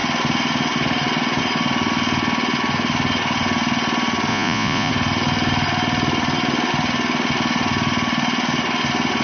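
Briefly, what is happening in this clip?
Small gasoline engine of a portable bandsaw sawmill running steadily at an even speed.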